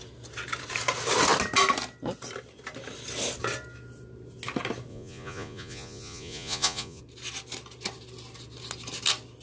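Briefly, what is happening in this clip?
Stainless-steel camp stove parts and cookware being handled, with scattered metal clinks and knocks.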